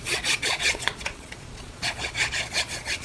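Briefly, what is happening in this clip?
Applicator tip of a liquid glue bottle rubbed back and forth across cardstock, spreading glue.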